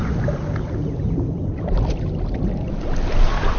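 Canoe paddles dipping and water lapping against the hulls, with faint drips and ticks over a low steady rumble. It grows louder near the end.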